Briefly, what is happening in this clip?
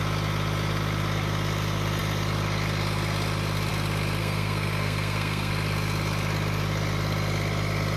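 John Deere 5310 tractor's three-cylinder diesel engine running.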